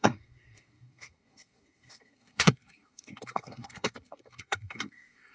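Sharp clicks and a run of light taps and clinks as a screwdriver works the screws out of the plastic housing around a washing machine's water inlet valve; the loudest click comes nearly two and a half seconds in.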